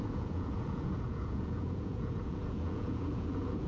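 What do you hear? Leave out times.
A vehicle driving along a road, a steady mix of engine, tyre and wind noise with no clear revving or gear changes.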